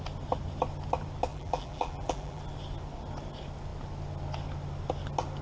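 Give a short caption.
Wooden mallet knocking on wood.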